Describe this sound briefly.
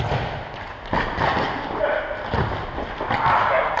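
Indoor football being kicked and bouncing on a sports-hall floor.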